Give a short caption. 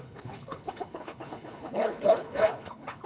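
Hens clucking, short clucks in runs of two or three that come back several times.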